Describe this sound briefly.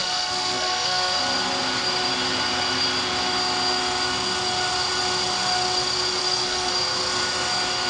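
CopterX 450 Pro electric RC helicopter in hovering flight: a steady, high-pitched whine of the brushless motor and drive gears over the whirr of the rotor blades, shifting slightly in pitch as it is flown.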